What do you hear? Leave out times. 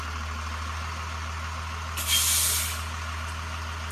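Diesel school bus idling at its stop, a steady low drone.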